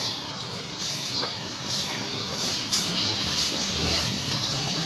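Outdoor street ambience: a vehicle's low rumble swells about three seconds in and fades near the end, with faint bird chirps over it.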